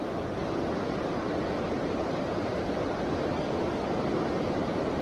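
Steady rushing of a rocky creek's rapids, water flowing over stones.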